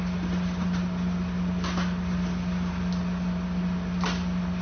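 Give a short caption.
A small cardboard box being opened by hand: a blade scraping and slitting the packing tape, with scattered taps and scratches.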